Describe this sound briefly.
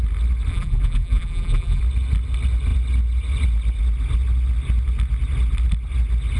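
Wind buffeting the microphone of a bike-mounted camera on a fast road-bike descent: a loud, steady low rumble, with a fainter hiss of tyres on the wet road.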